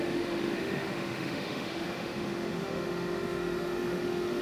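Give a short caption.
Upright vacuum cleaner running steadily with a constant motor hum as it is worked over a very dirty carpet, picking up grit.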